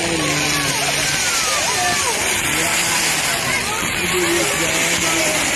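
Several voices of a crowd chattering over a steady hiss, with no firework bangs heard.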